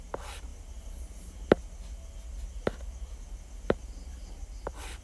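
Sharp clicks of a stylus tip tapping on a tablet's glass screen while lines are drawn, five of them about a second apart, the loudest a little under two seconds in.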